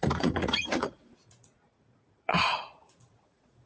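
A quick run of clicks and knocks in the first second, then a single breathy sigh about two and a half seconds in, a person exhaling in amazement.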